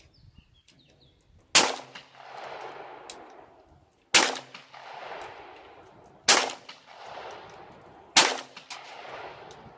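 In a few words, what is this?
pistol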